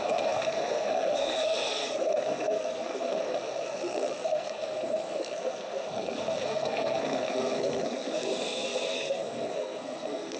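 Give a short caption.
Scuba diver breathing through a regulator underwater.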